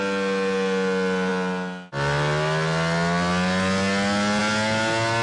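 Ducati Panigale V4 engine held at steady high revs through a Spark aftermarket exhaust, a siren-like drone. The pitch sags slightly, breaks off for an instant about one and a half seconds in, returns lower and climbs slowly, then cuts off abruptly at the end.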